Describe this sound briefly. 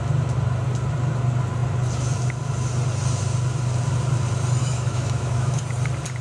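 Metal spatulas scraping and clinking on a hot teppanyaki griddle, with food sizzling, over a steady low hum.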